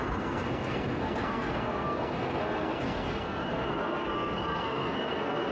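JNR 183-series electric limited express passing close by: its wheels clack over the rail joints in pairs as each bogie goes by, and a steady high wheel squeal sets in a little past halfway.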